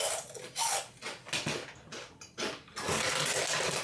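Crunchy shrimp chips being eaten: a run of short, irregular crisp crunches, with a longer crackly stretch about three seconds in.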